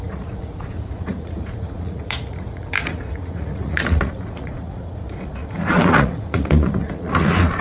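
Spiny lobster shell clicking and crackling as the tail is twisted off the body: a few sharp clicks, then louder scraping and crunching of the shell against a plastic cooler lid near the end.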